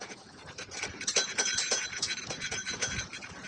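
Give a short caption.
A bicycle and its dog sidecar rolling along, with irregular rattling and clicking.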